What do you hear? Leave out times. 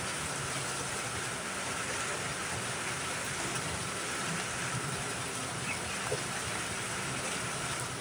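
Steady rain falling, with a few faint ticks of drops.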